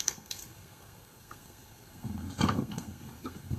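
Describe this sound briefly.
Light clicks and taps from handling fly-tying tools at a rotary vise.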